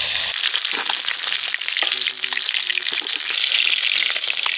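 Small pond fish frying in hot mustard oil in a kadai: a steady, crackling sizzle with many fine pops.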